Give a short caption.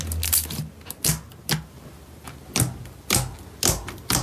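Hands pressing and kneading fluffy slime, the trapped air popping in a quick, irregular run of sharp clicks and crackles.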